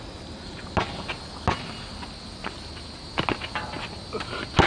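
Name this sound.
basketball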